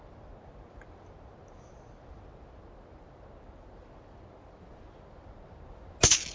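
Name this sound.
rifle shot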